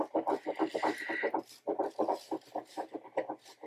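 Uni-ball Signo gel pen colouring in a paper sticker with quick back-and-forth scratching strokes, about four or five a second, growing sparser and fainter in the second half.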